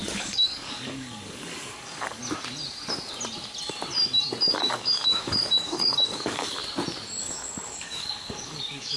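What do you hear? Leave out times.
A small songbird calling runs of short, high notes that alternate between two pitches, in three bursts. Beneath it are scattered footsteps on leaf litter and faint, distant voices.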